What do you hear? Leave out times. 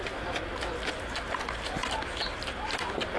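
Wet, sticky clicks and squelches of a bare hand mixing rice with oily mutton curry, irregular.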